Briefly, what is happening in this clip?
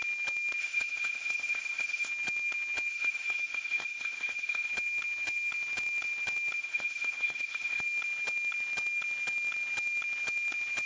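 NOAA-19 weather satellite's APT image signal, FM-demodulated from an RTL-SDR receiver: a steady high tone over hiss, the 2.4 kHz image subcarrier. The signal is clear and strong.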